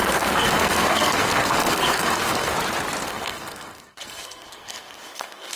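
Heavy rain falling through the forest, a dense steady hiss that fades out over about four seconds, with a few short bird chirps above it. It then cuts to quieter woodland ambience with a faint high insect-like tone and a few soft ticks.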